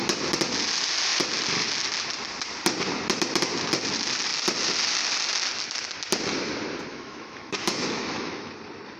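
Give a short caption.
Fireworks display, aerial shells bursting overhead with dense continuous crackling.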